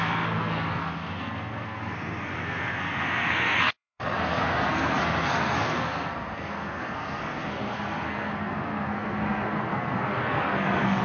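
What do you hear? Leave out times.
Highway traffic going by: the tyre noise of cars and trucks swelling and fading as each passes.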